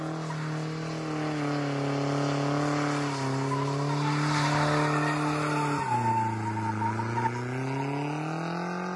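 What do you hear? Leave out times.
Pickup truck drifting: the engine is held at high revs while the rear tyres squeal and skid.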